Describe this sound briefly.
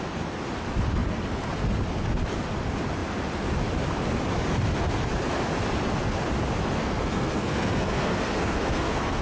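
Big waves breaking and washing over rocks in a rough sea, a continuous rushing surf that swells and eases, with strong wind buffeting the microphone.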